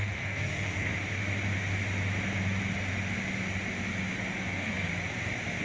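Steady rushing noise with a low hum under it that fades about four and a half seconds in.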